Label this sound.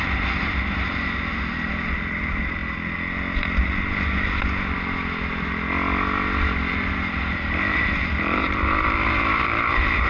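dirt bike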